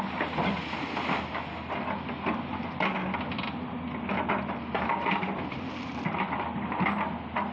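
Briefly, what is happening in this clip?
Hyundai 220-9S crawler excavator working a riverbed: its diesel engine runs steadily under load while the bucket digs. Many irregular knocks, cracks and scraping crunches come from the bucket working the bottom.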